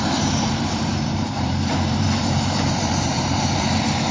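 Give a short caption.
Caterpillar 568 log loader's diesel engine running steadily as the boom and grapple work.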